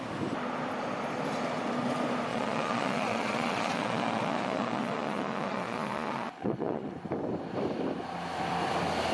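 Street traffic with tow trucks and cars driving past: steady tyre noise and engine hum. The sound breaks off abruptly a little past halfway and resumes with another flatbed tow truck going by.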